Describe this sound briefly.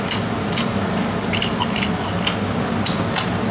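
Close-up eating sounds of a person chewing a mouthful of rice and chicken curry.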